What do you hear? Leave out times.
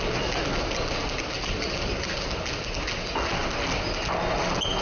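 Amateur boxing bout in a large hall: irregular knocks and thuds of the boxers' footwork and gloved punches in the ring, over a steady hall hubbub with shouting voices from around the ring.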